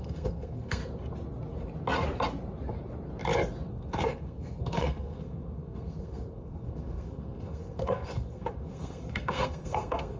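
Small kitchen knife chopping celery stalks on a countertop: short knocks and crunches as the blade goes through the celery and hits the counter, coming in irregular bunches with pauses between.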